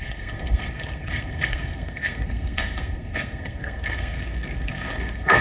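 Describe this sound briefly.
A monkey chewing and biting watermelon: a string of small, quiet clicks.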